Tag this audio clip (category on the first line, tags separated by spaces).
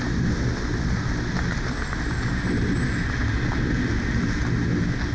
Soundscapes > Nature
phenological-recording soundscape data-to-sound raspberry-pi alice-holt-forest sound-installation